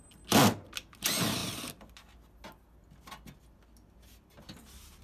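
Power drill briefly running about a second in, backing a screw out of a window-type air conditioner's sheet-metal casing, with a sharp knock before it and light clicks after.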